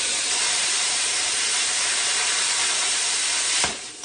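Plasma cutter cutting steel plate, a steady loud hiss of arc and air that cuts off sharply near the end, followed by a light metallic clink.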